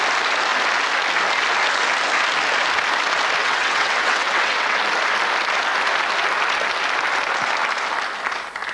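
Studio audience applauding steadily, the clapping dying away near the end.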